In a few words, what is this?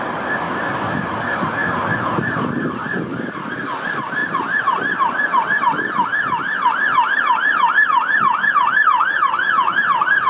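ambulance siren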